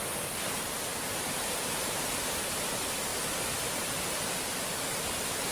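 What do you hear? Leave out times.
The Cahabón River's whitewater rushing over boulders and plunging into the cave where the river runs underground, a loud, steady rush of water.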